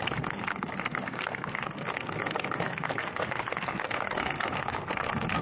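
A crowd of spectators applauding, many hands clapping at once in a dense, even patter.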